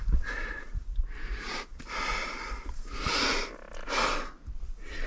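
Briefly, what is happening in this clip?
A hiker breathing hard during a steep mountain scramble, with quick, repeated breaths in and out.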